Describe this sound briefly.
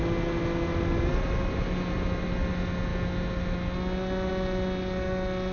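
Motor and propeller of a depron model F-22 plane, heard from a camera on board over a hiss of rushing air.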